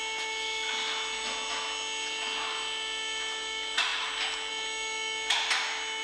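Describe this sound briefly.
Hands rubbing and scraping a rubber repair-kit seal into the bore of a brake caliper held in a steel bench vise.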